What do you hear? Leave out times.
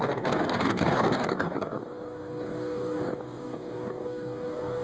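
2013 Celebrity 230 bowrider's 260 hp V8 engine running at speed under a rush of wind on the microphone and water churning in the wake.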